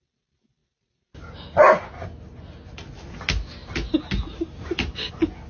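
Silence, then a small dog gives one sharp bark about one and a half seconds in, followed by a run of quick scratching scuffs and short low sounds from the dog as it digs and tugs at a pillow.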